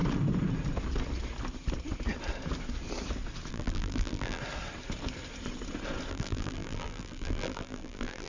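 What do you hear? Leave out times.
Mountain bike riding down a rocky, leaf-covered trail: tyres rolling over dirt, leaves and rock slabs, with frequent knocks and rattles from the bike over bumps and a steady low rumble of wind on the microphone.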